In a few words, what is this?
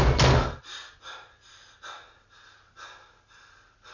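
flashlight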